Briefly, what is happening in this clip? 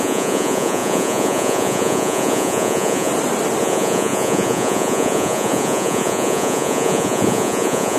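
Waterfall pouring into a rock pool: a steady, loud roar of falling water, broken by two brief silent cuts.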